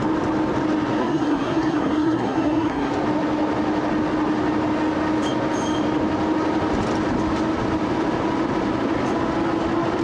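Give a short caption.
Vintage electric tram running along the track, heard from an open trailer car coupled right behind it: a steady rumble of wheels on rails with a steady hum that rises slightly in pitch.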